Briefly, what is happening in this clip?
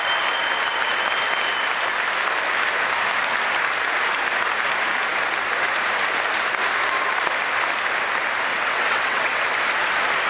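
Large audience applauding: a steady, sustained ovation of many hands clapping at once.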